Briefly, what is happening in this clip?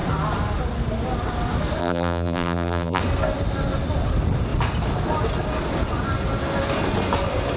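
A Bombardier E-class low-floor tram rolls along the street track with a steady low rumble, and a few faint clicks come from its wheels on the rails.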